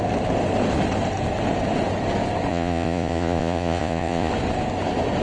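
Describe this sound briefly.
Scooter engine running under way with heavy wind noise on the onboard microphone.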